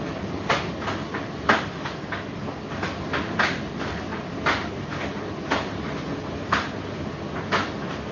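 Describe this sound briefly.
Indesit IDC8T3 condenser tumble dryer running.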